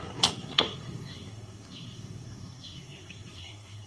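A pot of curry bubbling on the stove under a steady low hum, with two sharp clicks about half a second and a second in. Faint bird chirps sound in the background.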